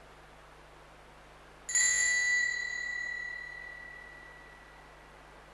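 A small brass altar bell struck once, giving a single bright ring that dies away over about three seconds.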